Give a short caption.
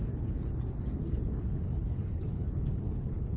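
Steady low rumble of wind buffeting an action camera's microphone, with a few faint small clicks.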